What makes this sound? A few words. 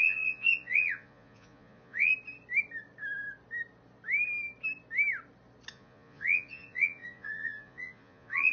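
cockatiel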